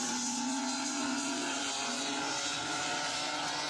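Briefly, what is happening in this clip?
Drift car engine revving up and down while its tyres squeal through a slide.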